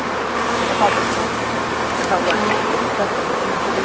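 Honeybees buzzing around an open hive during a colony split: a steady, even hum.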